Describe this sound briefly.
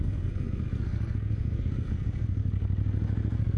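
KTM 790 Duke's parallel-twin engine running steadily at low revs while the bike is ridden, a low even thrum with a fast pulse.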